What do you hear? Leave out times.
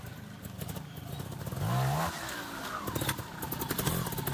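Two-stroke 300 cc trials motorcycle, a TRS Raga Racing 300, revved in short sharp bursts, each rising and falling in pitch, as it is ridden over rocks.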